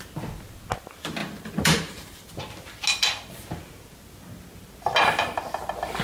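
A kitten batting a wooden stick about on a wooden floor: a few separate sharp knocks and clacks, the sharpest about half a second in.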